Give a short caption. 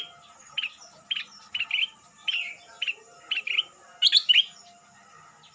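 Caged stripe-throated bulbul, a trained decoy bird, singing.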